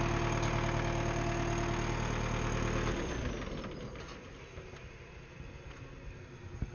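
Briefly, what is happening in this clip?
Schwing WP-1000 trailer concrete pump running steadily.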